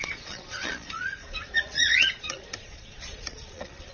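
Newly hatched cockatiel chicks in the nest box giving faint, high squeaky peeps, a few short cheeps that rise and fall in pitch, scattered through the moment.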